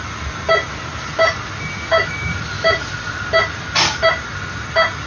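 Hospital heart monitor beeping with the pulse: a short pitched beep about every three-quarters of a second, over a faint steady tone. One sharp click about four seconds in.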